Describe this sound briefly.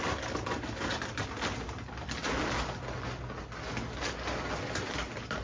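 Close-miked chewing of crisp, crunchy food.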